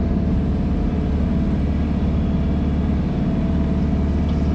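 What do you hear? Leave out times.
Diesel engine of a JCB wheeled excavator running steadily under load, heard from inside the cab while the hydraulic dig arm works the bucket in the excavation.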